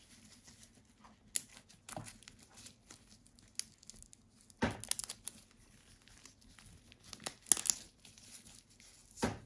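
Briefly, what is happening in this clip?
Close handling noise of gloved hands working a watch and its leather strap.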